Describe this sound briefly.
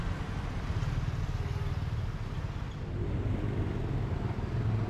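Road traffic.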